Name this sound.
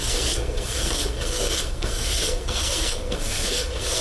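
knife stropping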